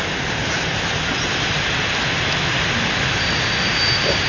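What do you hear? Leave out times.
Steady, even rumbling noise of a train running, with no distinct wheel clatter.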